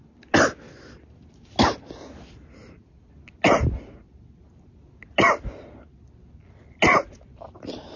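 A man coughing hard five times, roughly one cough every second and a half, with breathing between: a coughing fit from a strong hit on a cannabis vape pod, which he calls really strong.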